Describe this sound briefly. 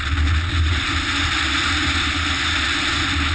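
Wind rumble and buffeting on a GoPro's microphone while a mountain bike rides a loose, rocky track, with a steady hiss and rattle of tyres over stones.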